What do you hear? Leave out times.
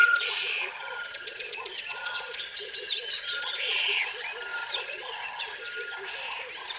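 Dense chorus of wild birds chirping and calling.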